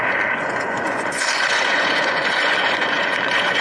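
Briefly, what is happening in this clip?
A homemade vacuum honey extractor sucking stingless-bee honey up a thin tube from an opened honey pot.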